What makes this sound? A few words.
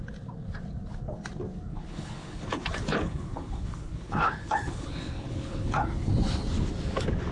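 handling noise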